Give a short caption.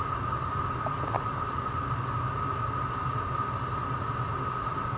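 Water boiling in a pot: a steady hiss with a few faint ticks.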